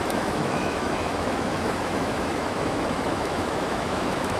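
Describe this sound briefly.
Steady rushing of a river or stream over rocks, an even noise without a break.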